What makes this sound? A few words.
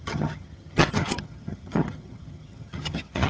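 footsteps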